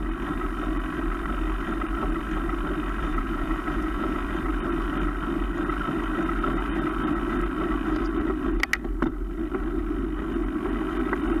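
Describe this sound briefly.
Steady low wind and road noise picked up by a bike-mounted action camera as a mountain bike climbs a paved road.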